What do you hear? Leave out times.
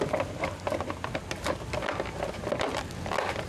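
Plastic headlight cover of a Yamaha Mio Sporty scooter being pressed back into place by hand: a string of sharp plastic clicks and knocks as the panel is seated against the handlebar housing.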